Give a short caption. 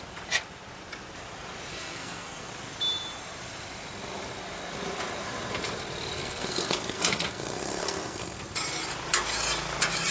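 Food being cooked in a hot metal pan: a metal spatula clatters and scrapes against the pan over sizzling.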